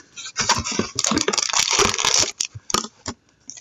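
Card packs and a cardboard hobby box being handled, rustling and scraping in quick, irregular crackles that thin out near the end.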